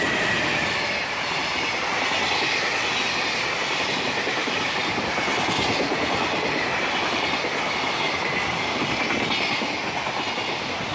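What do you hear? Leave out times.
A JR Freight EF210 electric locomotive passes at speed with a long train of container wagons.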